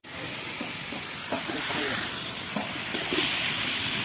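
Small shrimp frying in a black iron kadai, a steady sizzle that cuts in suddenly about a quarter second in.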